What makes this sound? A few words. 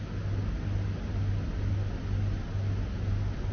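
machine hum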